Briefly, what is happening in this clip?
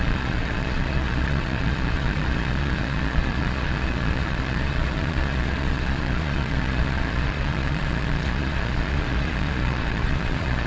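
Fire apparatus engine running steadily: a constant low drone with an even hiss over it.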